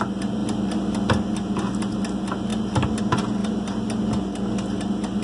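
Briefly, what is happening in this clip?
Light, irregular taps and clicks as thin raw potato slices are laid one by one into a metal baking pan, over a steady low hum.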